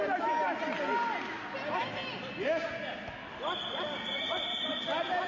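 Several voices shouting at once around a full-contact karate bout, in overlapping rising-and-falling calls, with a few thuds of strikes. From about three and a half seconds in, a steady high tone sounds for over a second.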